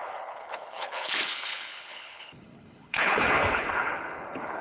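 A single shot from a Chiappa Little Badger .22LR rifle firing a CCI Quiet-22 segmented slow-subsonic round: a sharp crack about a second in that fades within a second. About three seconds in, the same shot is replayed at quarter speed as a lower, drawn-out boom with a long fade, over a steady hiss.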